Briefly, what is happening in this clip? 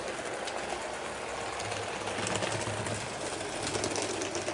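HO scale model train running on its track: a steady small-motor whir with a dense run of fine clicks from the wheels on the rails.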